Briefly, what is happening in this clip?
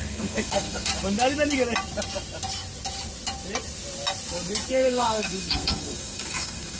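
Flat steel spatula chopping and scraping a tomato-chilli masala on a large flat tawa griddle: quick clacks of metal on metal over the sizzle of oil.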